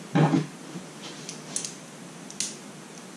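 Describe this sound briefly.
Snap-together electricity kit pieces being handled and pressed onto a plastic base grid: a series of separate sharp clicks.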